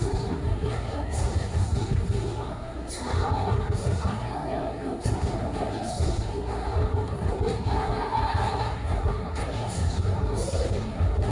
Legislature, Taipei - Protest party
Protest party, A young soldier deaths, Zoom H4n+ Soundman OKM II
中正區 (Zhongzheng), 台北市 (Taipei City), 中華民國